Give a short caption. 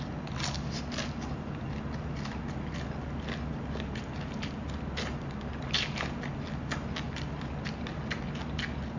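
Close-miked chewing and biting of grilled chicken intestine (isaw): many small wet clicks and smacks, scattered irregularly, over a steady low hum.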